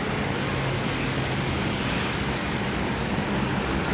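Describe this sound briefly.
FPV racing quadcopter flying past repeatedly, its brushless motors and propellers whining with the pitch sweeping up and down as the throttle changes.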